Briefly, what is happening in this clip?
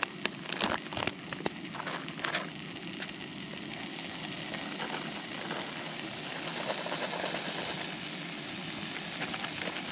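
Portable gas camping stove burning under a cooking pot with a steady hiss.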